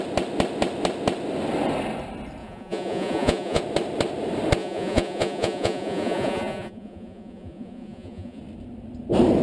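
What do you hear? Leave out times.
.22 rimfire gunshots at an indoor range.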